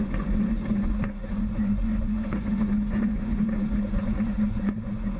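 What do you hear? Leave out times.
Caterpillar D4 7U crawler dozer's four-cylinder diesel engine running steadily under load while the dozer pushes dirt, heard up close beside the engine compartment.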